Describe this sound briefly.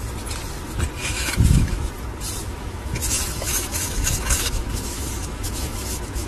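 Paper and thin cardboard rustling and rubbing as small packaging pieces are handled and set down on a table, in scattered short bursts.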